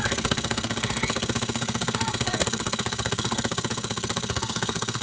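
Classic Army Stoner airsoft LMG with a Polarstar F2 HPA engine firing one long, rapid full-auto burst, an even stream of shots.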